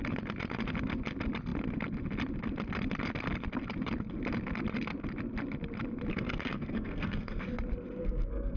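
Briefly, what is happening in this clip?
Wind buffeting the microphone of a handlebar-mounted camera on a bicycle descending at speed, over the hum of the tyres on asphalt, with frequent sharp knocks and rattles from the bike over the rough, cracked road surface.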